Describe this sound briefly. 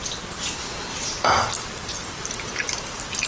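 Beef broth poured from a glass measuring cup into a slow cooker over short ribs and onions, faint trickling and dripping.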